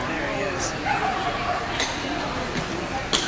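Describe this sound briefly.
A dog barks a few short times over a steady background murmur of many people talking in a large hall.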